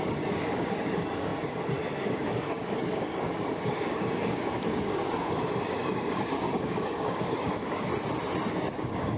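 Indian Railways passenger coaches rushing past close by at speed: a steady, loud rumble of wheels on the rails with rushing air.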